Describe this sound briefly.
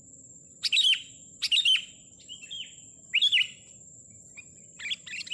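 Sooty-headed bulbul singing.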